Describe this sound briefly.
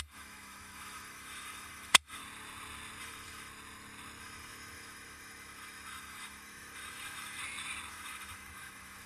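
ATV engine running steadily as the machine climbs a rough dirt trail.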